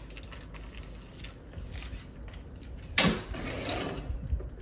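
Kitchen drawer being opened and rummaged, with utensils rattling about three seconds in and a sharp knock just before the end, over a low steady hum.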